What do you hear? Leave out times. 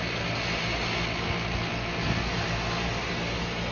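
Trane Odyssey HVAC outdoor unit running steadily: a low motor hum with a rush of air from its condenser fan.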